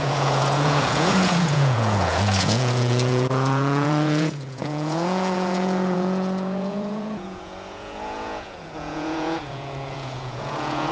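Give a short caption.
Rally cars coming through one after another on a gravel stage, their engines revving hard. Engine pitch climbs and falls back repeatedly as the drivers change gear and lift off, with the hiss of tyres and gravel under it.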